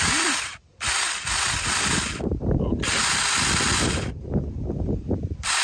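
Saker 4-inch mini cordless electric chainsaw (20-volt battery) running free, not cutting, in short test bursts of about a second each as the trigger is squeezed and released: three bursts, with a fourth starting near the end.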